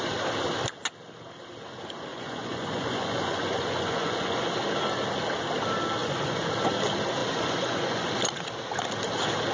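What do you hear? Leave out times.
Steady outdoor background hiss with a few faint clicks.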